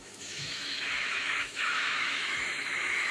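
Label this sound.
tape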